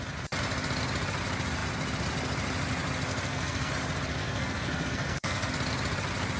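A wooden river boat's engine running steadily as the boat pulls in to the bank to moor. The sound breaks off for an instant twice.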